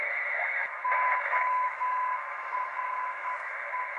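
Shortwave receiver audio from a uBitx tuned across the 80 m band in sideband mode: a steady hiss with a whistle near 1 kHz that starts about a second in and keeps cutting in and out. The whistle is interference from AM broadcast stations leaking through a receiver that has no high-pass filter on its antenna input.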